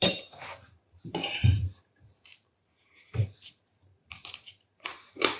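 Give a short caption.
Eating at the table: a metal spoon clinking and scraping in a bowl, with irregular small knocks and chewing.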